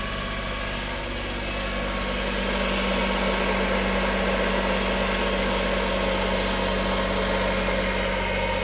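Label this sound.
truck engine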